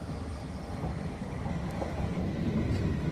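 London Underground S8 stock electric train running into the station and along the platform close by, its rumble growing louder as the carriages pass.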